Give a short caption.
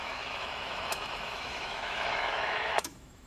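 Static hiss from a Palomar 5000 CB radio's speaker.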